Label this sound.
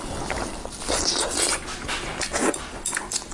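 slurping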